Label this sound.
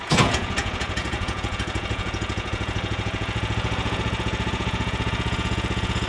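sawmill engine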